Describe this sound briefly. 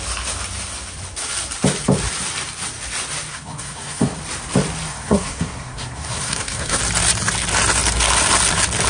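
Aluminium foil crinkling and crumpling as hands fold and press it into a tight wrap.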